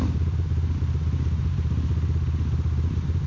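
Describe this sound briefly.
Off-road trail motorcycle engine running and revving, its pitch rising and falling again and again as it works over rough ground, with a few brief clattering noises.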